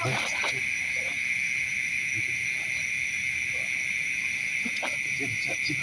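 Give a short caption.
Steady night chorus of crickets trilling at one constant high pitch.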